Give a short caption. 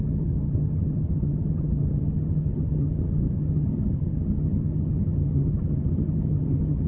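Steady engine and airflow drone inside the cabin of an Airbus A321neo climbing out after takeoff, heavy in low rumble with a steady low hum.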